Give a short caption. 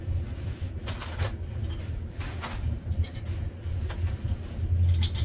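Small green plastic C-clamps of a sock knitting machine being handled, rubbed and set down, with a few light rustles and clicks. A low steady hum sits underneath.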